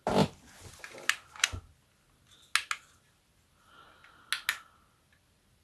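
A handful of faint, sharp clicks, mostly in close pairs, spaced a second or more apart.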